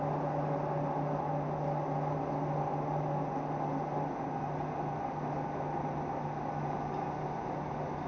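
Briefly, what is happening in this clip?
Fertilizer pellet production machinery running: the electric motors of a pellet mill, its feed conveyor and ball-shaping pans.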